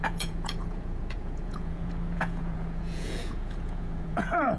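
Knife and fork clinking and scraping on a ceramic plate, a few separate clicks, over a steady low hum. Near the end a brief falling voice sound from the man, reacting to the spicy steak.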